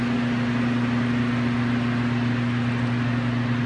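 Steady hum and even hiss of a walk-in flower cooler's refrigeration fans running.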